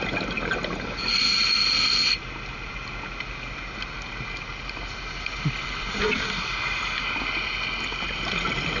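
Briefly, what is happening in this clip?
Scuba diver breathing through an open-circuit regulator underwater.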